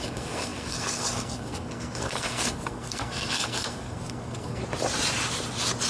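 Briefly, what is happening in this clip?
Paper pages of a handmade junk journal being turned one after another, a run of short swishing and rustling page turns with a few light taps.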